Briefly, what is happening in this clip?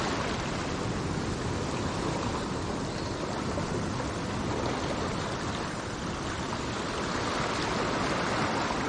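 Small waves of surf washing in and breaking over rocks at the water's edge.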